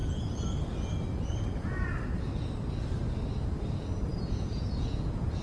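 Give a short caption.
Wild birds calling: repeated short high chirps.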